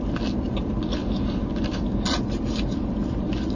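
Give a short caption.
Close-up crunching and chewing of a mouthful of lettuce salad, a quick run of crisp bites and crunches, over a steady low rumble inside the car.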